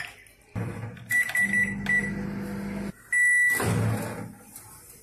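LG microwave oven running with a steady low hum and a few short beeps; the hum stops about two and a half seconds in, a longer beep sounds, and then the door clunks open.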